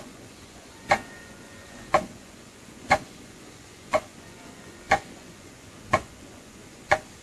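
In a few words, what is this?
pendulum clock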